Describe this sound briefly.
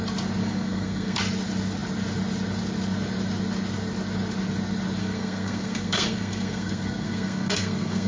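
Steady low kitchen hum, with occasional clinks and clatters of a spatula against a frying pan and of a pan lid being handled.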